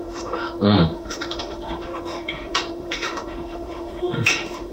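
Close-up mouth sounds of someone chewing a bacon-and-egg croissant sandwich: soft, scattered wet clicks and smacks, with a short voiced murmur about a second in.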